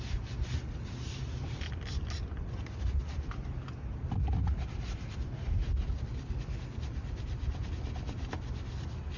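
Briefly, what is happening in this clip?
Hand scrubbing and wiping on car interior trim: quick, rhythmic rubbing strokes of a microfiber towel, scrub pad and soft detailing brush over a vinyl armrest and a foamed steering wheel. A few soft knocks come in between.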